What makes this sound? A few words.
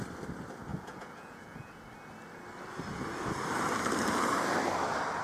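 level crossing alarm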